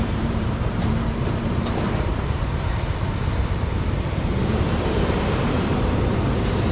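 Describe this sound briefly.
Vehicle convoy of army trucks and police motorcycles passing through an intersection: steady low engine hum and traffic noise.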